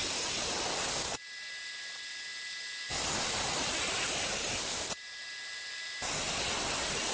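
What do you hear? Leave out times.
Water-cooled rock saw cutting through an agate nodule: a steady, loud hissing grind.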